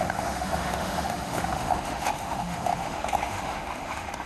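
A car's engine running with a steady low hum that stops about three seconds in, over a crackling crunch of gravel on the drive.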